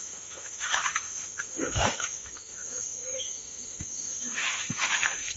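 A steady high-pitched insect drone in forest, with scattered footsteps rustling through undergrowth about one, two and five seconds in.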